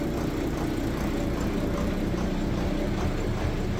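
Tour boat's engine running steadily and loud, heard close to the engine room below deck.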